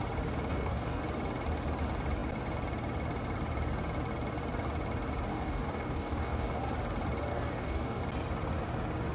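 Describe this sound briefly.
A heavy gear-cutting machine running with a steady low drone.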